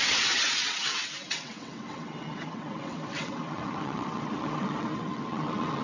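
Sheet glass breaking and crashing off a loaded flatbed truck: a loud rush of shattering glass for about two seconds. A few sharp clinks of falling pieces follow over a steady low rumble.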